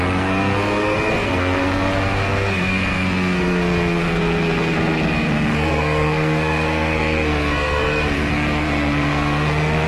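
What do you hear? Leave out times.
Onboard sound of a small single-cylinder racing motorcycle engine at full load, revving up through the gears and falling back on braking and downshifts, over and over around the lap.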